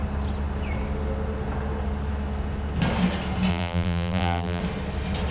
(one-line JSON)
{"title": "Sikorskiego, Gorzów Wielkopolski, Polska - Renovations in the city.", "date": "2020-04-23 15:44:00", "description": "Noises of the renovation works in the city centre. Some heavy machinery in the background.", "latitude": "52.73", "longitude": "15.23", "altitude": "25", "timezone": "Europe/Warsaw"}